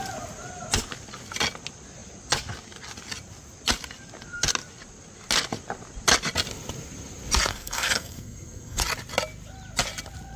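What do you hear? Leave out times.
A hoe chopping into hard, stony soil, one blow after another.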